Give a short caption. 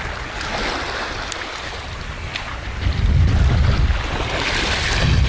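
Small sea waves washing over shore rocks.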